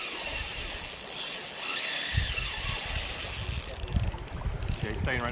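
Spinning reel clicking as a hooked carp is played on the drag, over a steady high insect buzz. Wind rumbles on the microphone from about two seconds in.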